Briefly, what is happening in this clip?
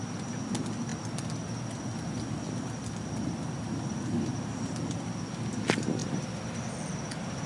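A car passing on a wet road.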